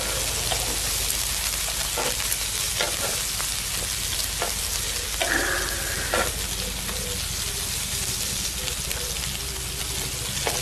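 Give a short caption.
A thick bone-in dry-aged steak, onion slices and king oyster mushrooms sizzling steadily on a portable gas griddle, with metal tongs clicking and scraping against the pan as the meat is lifted and turned.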